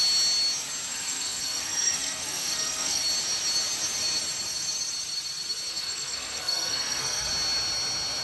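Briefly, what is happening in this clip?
Freshly overhauled Lycoming T55-L7C turboshaft engine running on a test stand: a steady rushing roar with a high whine.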